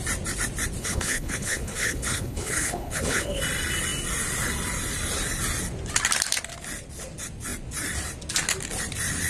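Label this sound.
spray can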